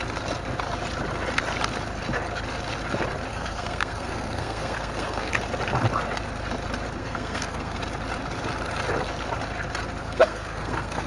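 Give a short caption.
Ferguson plough body cutting through the ground: soil, clods and stubble scraping and crackling against the steel as the furrow is turned, a dense steady rush broken by frequent sharp snaps.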